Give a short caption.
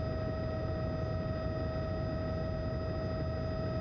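Aircraft noise heard from aboard, most likely a helicopter: a steady low rumble with several steady high whining tones over it, without change.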